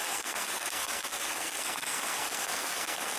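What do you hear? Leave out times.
Steady rain falling, with scattered sharp ticks of individual drops striking close by.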